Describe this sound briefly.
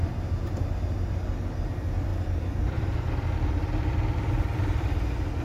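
Ship's engines running with a steady low rumble, heard from inside the bridge as the vessel gets under way slowly.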